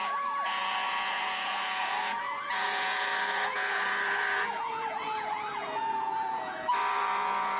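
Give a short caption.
Several emergency sirens sounding at once, overlapping wails and fast yelps sweeping up and down in pitch.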